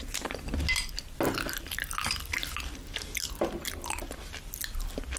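Close-miked chewing of a mouthful of thick yogurt with homemade granola, with irregular crunches.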